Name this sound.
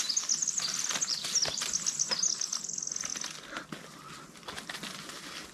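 bird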